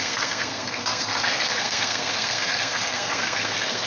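Hot oil sizzling and bubbling steadily around a whole snapper deep frying in a steel wok, with a faint tap about half a second in.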